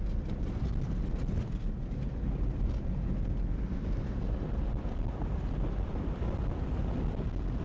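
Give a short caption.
Steady low rumble of a car's engine and tyres on a rough dirt track, heard inside the cabin.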